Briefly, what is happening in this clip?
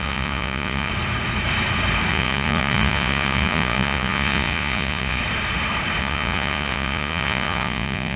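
Suzuki Hayabusa's inline-four engine running under way, mixed with wind rushing over a helmet-mounted microphone.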